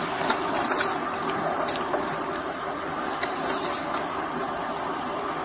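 Steady low background noise at a roadside at night, picked up by a police body camera, with a few faint clicks.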